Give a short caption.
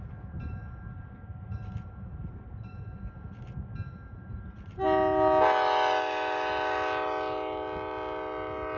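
EMD E8A diesel locomotive's multi-note air horn blowing the long, long, short, long grade-crossing signal as the train approaches a crossing.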